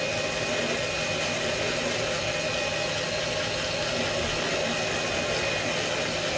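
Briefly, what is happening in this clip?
Electric drill running at a steady speed, spinning a power-tool motor armature while a file edge is held against its badly worn copper commutator to re-true the surface, with a thin high whine that wavers slowly in pitch.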